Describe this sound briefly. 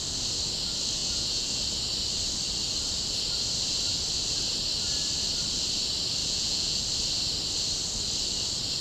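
Steady, high-pitched chorus of rainforest insects.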